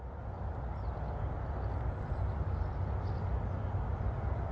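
Steady low rumble of outdoor background noise on a golf tee, with a few faint short high chirps.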